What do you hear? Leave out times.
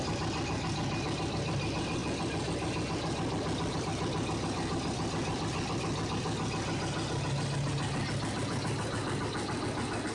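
A PVC profile extrusion line running: a steady machinery drone from its motors and drives, with a few constant hum tones and no change in level.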